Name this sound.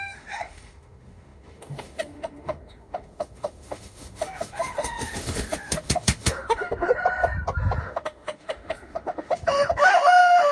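rooster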